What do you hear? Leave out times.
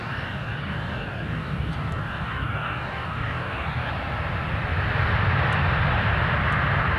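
Airbus A320 jet engines during landing rollout.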